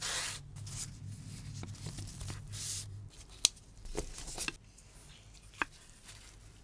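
Vegetable-tanned leather and hand tools being worked at a bench: a scraping, rasping sound for about three and a half seconds, then a few light clicks and taps.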